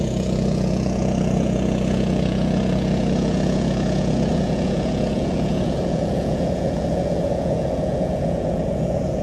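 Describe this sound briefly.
Walk-behind snowblower engines running steadily under load while throwing snow.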